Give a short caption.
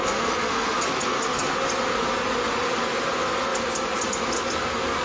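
A steady buzzing drone with scattered faint, high clicks.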